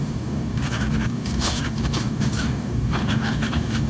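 A Stabilo Point 88 fineliner pen scratching on paper in several short, sketchy strokes, faint.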